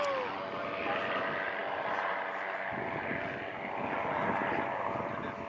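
Aerobatic airplane's piston engine and propeller running in flight overhead, with a pitch that falls over the first half second as it passes. Wind buffets the microphone from about halfway through.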